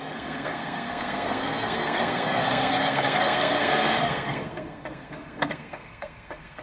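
Electric drive motor of a level-crossing barrier running as the booms lower, a whirr that builds and then stops abruptly about four seconds in. The booms then land with a knock and rattle with a few quick ticks as they settle.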